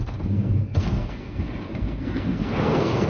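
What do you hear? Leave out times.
Truck engine running hard, with a heavy rumble and rattle inside the cab.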